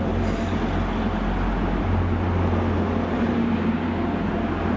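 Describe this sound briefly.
Diesel trains running through a station: a loud, steady low engine drone and rumble from a Class 175 diesel multiple unit and an approaching freight locomotive.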